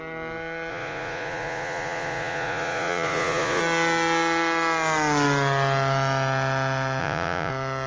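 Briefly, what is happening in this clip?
Phoenix Zero A6M model airplane's DLE 20 RA single-cylinder two-stroke gasoline engine running hard in flight, making two low passes.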